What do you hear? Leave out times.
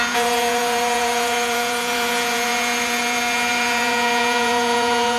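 Triton router running at speed with a steady high whine, its cutter cutting into the wooden Telecaster body.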